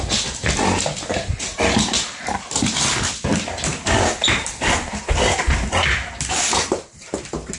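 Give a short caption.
Pet dog whimpering on and off close to the microphone, among many short clicks and knocks.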